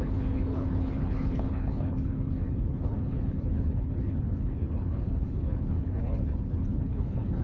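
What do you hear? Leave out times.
Cabin noise of an Airbus A320neo with CFM LEAP-1A engines landing.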